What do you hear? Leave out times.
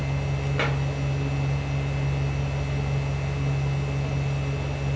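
A steady low hum, like an electric fan or appliance running.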